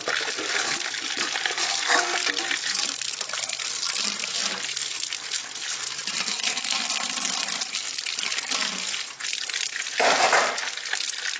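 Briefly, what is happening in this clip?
Water running steadily.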